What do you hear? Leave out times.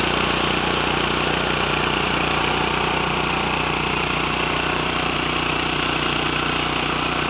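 Orec HR800 walk-behind flail mower running steadily under load, its small petrol engine and flail rotor chopping through tall grass.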